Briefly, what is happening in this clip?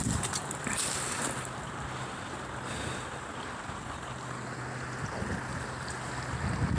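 Footsteps on dry leaf litter and twigs.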